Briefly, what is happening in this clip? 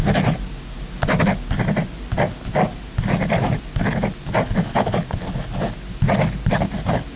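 A pen scribbling: quick, irregular scratchy strokes in runs, with a couple of brief pauses.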